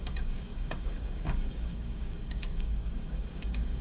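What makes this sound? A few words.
computer mouse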